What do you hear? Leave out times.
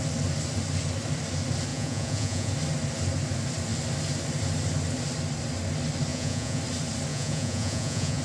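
Masala paste sizzling steadily in hot oil in a kadai as it is stirred and fried, over a steady low machine-like hum.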